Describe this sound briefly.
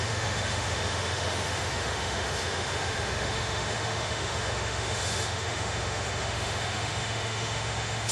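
Freight train of tank cars rolling past behind Kansas City Southern diesel locomotives.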